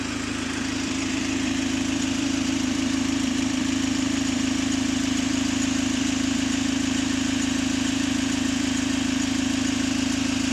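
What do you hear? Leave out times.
Single-deck bus ENL74's diesel engine idling at a standstill.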